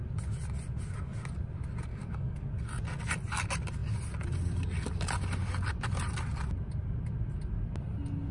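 Steady low rumble of a car cabin on the move. Over it, the paper box and sachet of lens-cleaning wipes rustle and crinkle as they are handled and opened, stopping about six seconds in.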